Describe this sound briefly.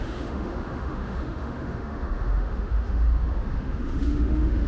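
City street traffic with a motor vehicle engine running close by.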